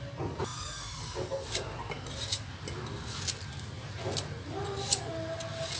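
A kitchen knife slicing peeled red ginger held in the hand, the small pieces dropping into a blender jar with several short, sharp clicks between soft cutting and rubbing sounds.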